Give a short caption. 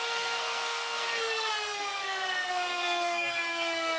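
Table-mounted electric router running with a steady high whine.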